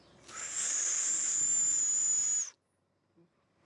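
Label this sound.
human whistle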